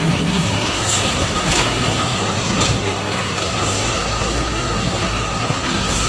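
Isuzu dump truck's diesel engine running steadily as the truck moves slowly over gravel, with a few short bursts of hiss.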